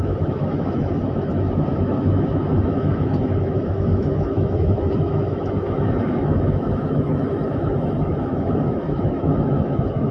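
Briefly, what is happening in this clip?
Steady engine and tyre noise of a car on the move, heard from inside the cabin.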